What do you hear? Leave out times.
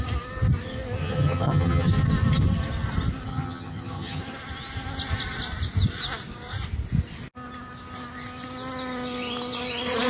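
Bees buzzing in flight.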